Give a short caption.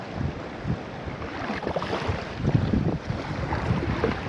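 Gusty wind buffeting the phone's microphone in uneven surges, over the wash of choppy water lapping.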